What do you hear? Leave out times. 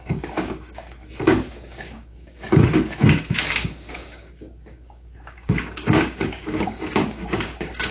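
Dog eating from a slow feeder bowl: irregular clicks and knocks as it works the food out of the bowl and chews.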